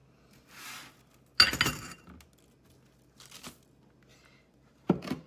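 A ribbed drinking glass set down with a sharp clink about one and a half seconds in, ringing briefly. Soft rustles come before it and a lighter tap follows.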